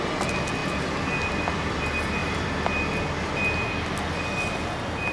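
Steady outdoor background rumble, with a short, high-pitched beep or chirp repeating a little faster than once a second.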